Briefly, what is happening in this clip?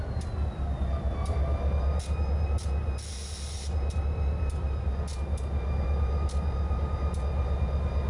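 Large diesel-electric road locomotive standing and idling: a steady low throb with a whine that drifts slowly up and down in pitch.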